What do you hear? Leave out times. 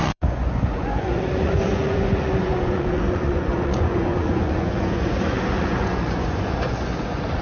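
Road traffic dominated by large diesel route buses driving through an intersection.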